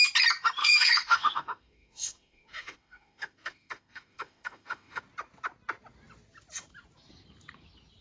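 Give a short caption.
A grey francolin pair calling: bursts of loud, rapidly repeated harsh notes.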